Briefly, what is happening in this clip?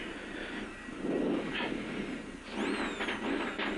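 Rally car engine idling low.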